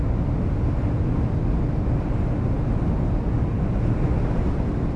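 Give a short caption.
A motorcycle under way in road traffic: its engine runs with a steady hum, and heavy wind rumble buffets the microphone.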